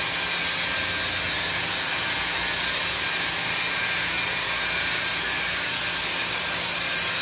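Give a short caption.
A steady blowing hiss from a motor-driven blower, with a low steady hum underneath.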